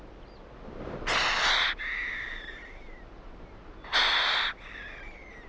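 Two harsh hissing calls, each under a second and about three seconds apart, each trailing off into a faint falling whistle, over a steady background hiss.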